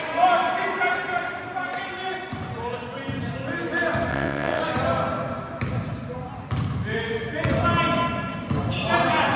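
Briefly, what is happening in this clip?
Indoor basketball game: a basketball bouncing on the hard court floor, short high squeaks of sneakers, and players' indistinct shouts, all echoing in a large sports hall.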